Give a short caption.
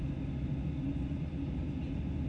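Steady, deep cabin roar of an Airbus A318-111 in flight, its CFM56 turbofan engine and the airflow past the fuselage heard from a window seat by the wing.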